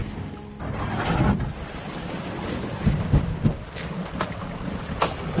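Canoe being worked through shallow, rocky river water: water rushing, wind buffeting the microphone, and two sharp knocks near the end.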